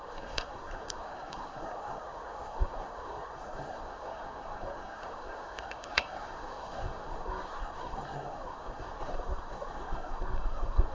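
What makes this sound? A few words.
wind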